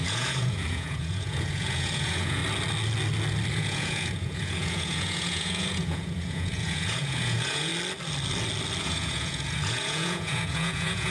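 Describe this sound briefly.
Demolition derby car's engine revving up and falling back again and again, heard from inside the stripped-out cab under loud, steady mechanical noise.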